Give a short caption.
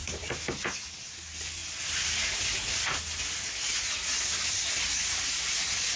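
Work noise in a wooden-boat shipyard.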